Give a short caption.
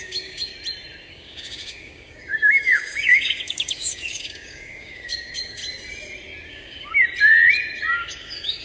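Songbirds singing.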